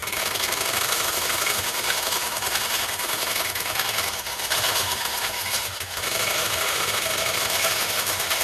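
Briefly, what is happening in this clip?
Fret saw running at speed, its blade going up and down in a rapid, steady chatter.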